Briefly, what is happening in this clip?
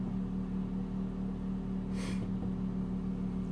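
Steady hum of a Sharp microwave oven running, together with a Smarter Tools inverter generator with a Yamaha MZ80 engine running outside the van. The generator carries the microwave's load and has idled up only a little.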